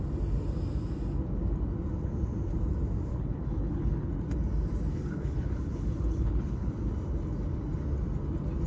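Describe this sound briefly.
Steady, loud cabin rumble of a Boeing 737 taxiing, heard from inside by a window seat: the jet engines at low taxi power and the wheels rolling over the taxiway, with a faint steady hum over the top and a couple of brief clicks.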